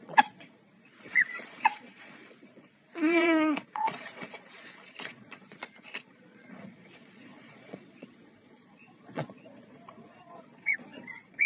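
Gosling peeping in short, high chirps: a couple near the start and three in quick succession near the end. About three seconds in, a single loud, wavering animal call lasts under a second.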